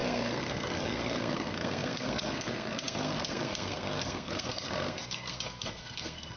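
Two Beyblade spinning tops with 3D-printed metal parts whirring and scraping on a plastic stadium floor. About two seconds in, rapid sharp clacks begin as the tops collide again and again, while the whirr fades.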